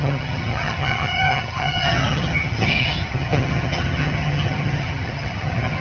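A rooster crowing about a second in, in two pitched parts, over a steady low hum.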